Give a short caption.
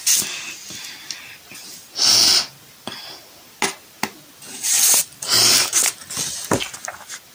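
Pencil scratching on paper in short, irregular strokes as marks and numbers are written.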